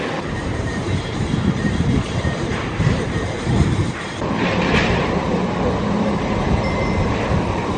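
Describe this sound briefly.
Outdoor street ambience: a steady low rumble of noise.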